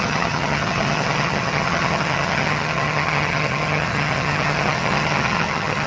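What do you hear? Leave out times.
Diesel engine of a trailer-mounted air compressor running steadily at an even pitch, working to blow air down a borewell to clear the pipe.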